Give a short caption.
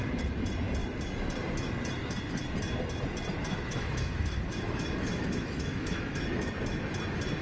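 Long container freight train passing, its wagons and wheels running steadily along the rails.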